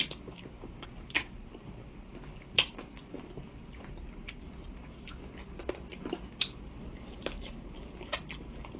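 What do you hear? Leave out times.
A person chewing and biting soft roasted chicken, with sharp, irregular mouth clicks and smacks scattered throughout.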